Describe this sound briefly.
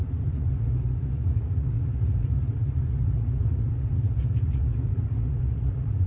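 Steady low background hum, even and unchanging throughout, with no clear event standing out above it.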